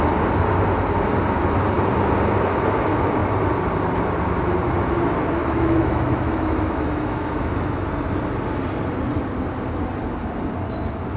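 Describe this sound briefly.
Hong Kong MTR M-Train heard from inside the car, running between stations: a dense, steady rumble of wheels and running gear.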